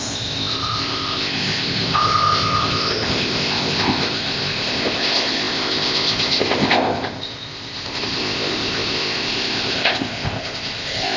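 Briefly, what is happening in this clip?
Volvo side-loader garbage truck with a Superior Pak Raptor body running while its hydraulic arm whines, lifting and tipping a wheelie bin.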